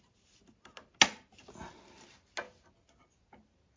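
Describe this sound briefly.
Small metal clicks, knocks and light rubbing as a carburetor is worked free of its throttle linkage and slid off its mounting studs on a wing mower's small engine.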